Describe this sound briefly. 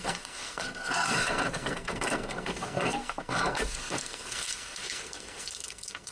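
Thin metal panels of a folding camp stove clinking and clattering as they are taken from a pouch, handled and slotted together on a metal table, with several sharp clacks among the rustling.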